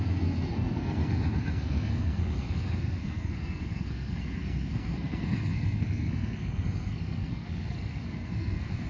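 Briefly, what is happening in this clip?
Double-stack intermodal container train rolling past.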